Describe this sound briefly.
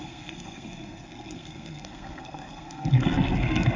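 Scuba regulator breathing underwater.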